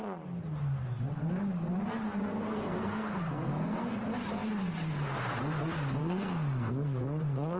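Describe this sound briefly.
A race car engine is revving hard.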